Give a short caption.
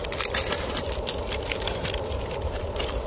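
Rice and broth simmering in a camping pot.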